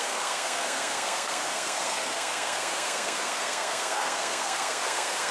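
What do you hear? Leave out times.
Shallow creek water running over rock ledges, a steady rushing hiss.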